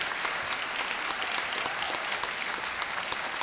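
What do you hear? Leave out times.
Audience applauding.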